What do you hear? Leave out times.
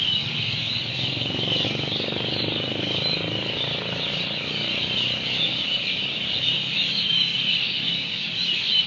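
Outdoor riverside ambience.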